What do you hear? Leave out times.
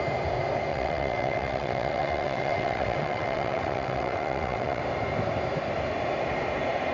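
Distant jet airliner engines running on the runway: a steady noise with a thin high whine over it.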